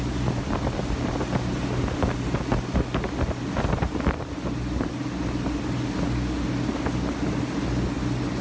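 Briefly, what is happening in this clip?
The Funauki Maru passenger boat under way at cruising speed, its engine running as a steady low drone. Wind buffets the microphone in gusts, over the rush of water from the wake.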